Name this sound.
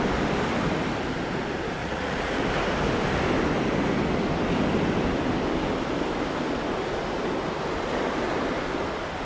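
ocean surf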